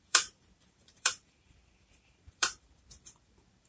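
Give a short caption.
Watercolour brush tapping and clicking against the palette while paint is mixed.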